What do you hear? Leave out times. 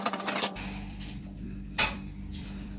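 Utility knife cutting and scraping at the edge of a plasterboard ceiling hole to enlarge it.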